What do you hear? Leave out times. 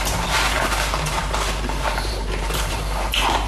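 A person chewing French fries close to the microphone: a run of soft mouth smacks and short clicks.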